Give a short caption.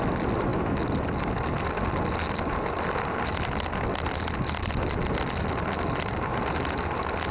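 Steady wind rumble on the microphone of a camera mounted on a moving road bike, mixed with tyre and road noise. Occasional sharp knocks from the bike jolting over the road surface.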